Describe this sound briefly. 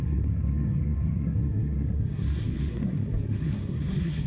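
Steady low rumble of a fishing kayak underway on the water.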